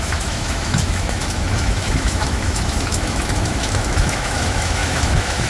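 Heavy rain falling in a strong wind: a steady hiss of rain with scattered drop ticks, over a low, uneven rumble of wind buffeting the microphone.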